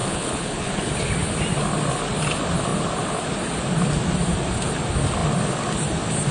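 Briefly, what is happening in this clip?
Outdoor bush ambience.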